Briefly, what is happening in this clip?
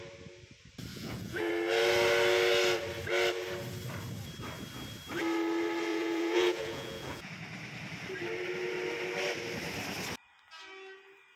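Steam locomotive 5917's whistle blown in about five blasts, several tones sounding together.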